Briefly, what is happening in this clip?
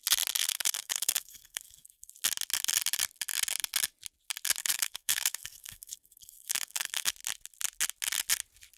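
Wide hook-and-loop (Velcro) tape being peeled apart by hand in repeated crackling tears, the hooks ripping free of the loops.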